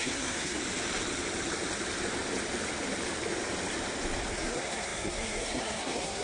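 Shallow stream running over and around boulders, a steady rush of flowing water.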